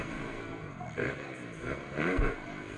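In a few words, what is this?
motorcycle engine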